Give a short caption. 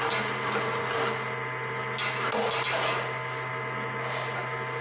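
Sewer inspection camera's push cable being pulled back through the line, with a few irregular knocks and clatters over a steady electrical hum from the camera equipment.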